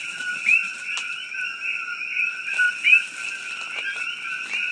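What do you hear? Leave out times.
A chorus of many coqui frogs calling, their short two-note 'co-qui' calls overlapping in a steady, unbroken stream.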